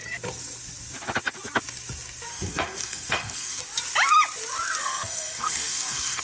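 Chopped onion sizzling in hot oil in a Dutch oven, the hiss growing steadily louder, with several light clicks in the first three seconds as pieces drop in. About four seconds in there is a short gurgle as oil pours from a glass bottle, and a spatula stirs near the end.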